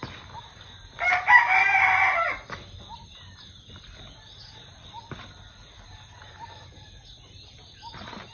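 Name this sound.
rooster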